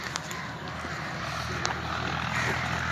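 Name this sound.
crow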